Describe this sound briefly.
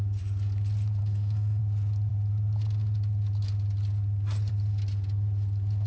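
Truck engine idling steadily with a low, even hum. Light irregular clicks and taps are scattered over it.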